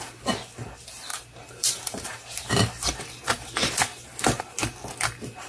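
Thick chocolate frosting being stirred by hand with a small spoon in a mixing bowl: soft, irregular scraping and slapping sounds, several a second.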